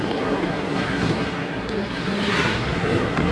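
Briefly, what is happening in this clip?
Ice hockey play: skate blades scraping and carving on the ice over a steady rush of rink noise, with a few sharp clacks of sticks and puck.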